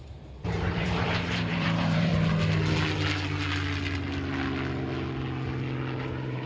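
Propeller warbird engines heard at a distance, then, about half a second in, a sudden much louder P-51 Mustang's V-12 engine running as it passes low, its pitch falling slightly as it goes by.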